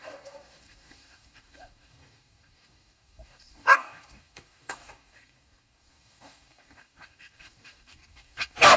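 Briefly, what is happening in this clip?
Dogs at play.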